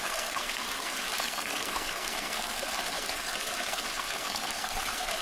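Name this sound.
running water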